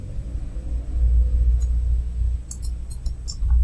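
A few faint computer mouse clicks, a couple about two seconds in and a handful more shortly after, over a low steady hum.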